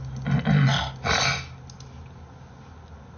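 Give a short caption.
A man's short, low, throaty vocal sound.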